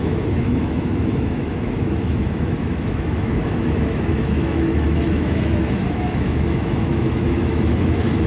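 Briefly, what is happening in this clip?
Diesel passenger train standing at the platform with its engines idling, a steady low rumble.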